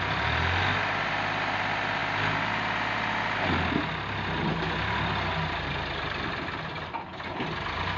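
Farmtrac 45 tractor's three-cylinder diesel engine running hard under load as it tries to drag a loaded trolley out of deep mud, its engine speed changing a few times.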